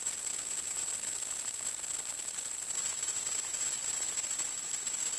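Steady hiss of radio static with a constant high-pitched whine through it, the audio channel of an analog FPV video link as recorded by the receiver.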